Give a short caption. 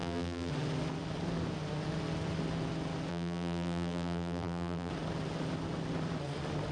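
Blade 350 QX3 quadcopter's electric motors and propellers whining steadily, heard from the GoPro carried on the drone itself.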